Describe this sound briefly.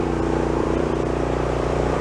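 Gasoline pressure washer's small engine running steadily under load, with the hiss of the high-pressure water spray from the wand.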